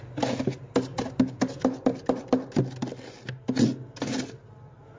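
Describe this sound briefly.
Kitchen knife scraping thick, soft frost off the inside walls of a freezer.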